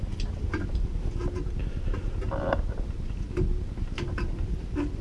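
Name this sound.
valve spring compressor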